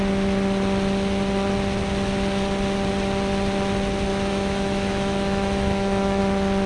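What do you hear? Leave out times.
RC model airplane's motor and propeller running at a steady, unchanging pitch, heard from a camera mounted on the plane, with air rushing past the fuselage.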